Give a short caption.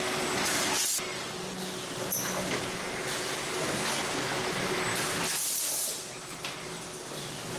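Robotic case-packing cell running.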